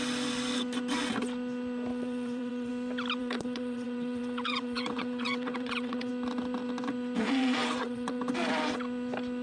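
A cordless drill whirring in two short runs, one at the start and one about seven and a half seconds in, each lasting about a second and a half, over a steady low hum.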